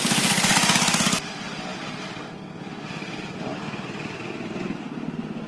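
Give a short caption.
Kawasaki Coyote mini bike engine running under way, with a fast even putter.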